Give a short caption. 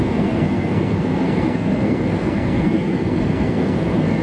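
Jet airliner cabin noise while taxiing: the engines run at idle with a faint steady whine over a low, even rumble from the rolling aircraft.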